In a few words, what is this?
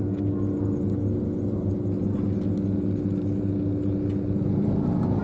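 engine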